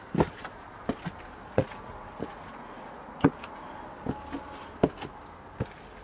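Footsteps climbing stone steps: sharp, irregular footfalls, roughly one or two a second.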